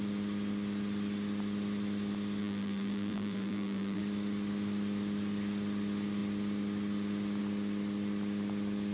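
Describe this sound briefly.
Cabin sound of a C-27J Spartan in flight, heard close to the propeller: its turboprop engines and six-bladed propellers drone with a steady, deep hum that does not change.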